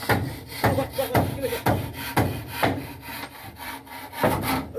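Handsaw cutting through a wooden board, in regular push-pull strokes about two a second, with a brief pause about three and a half seconds in before the strokes resume.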